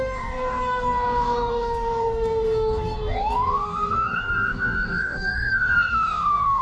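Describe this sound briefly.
Fire engine siren wailing, its pitch gliding slowly down.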